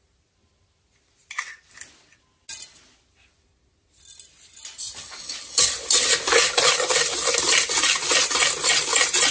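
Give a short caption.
An egg cracked against a stainless steel mixing bowl with a sharp click.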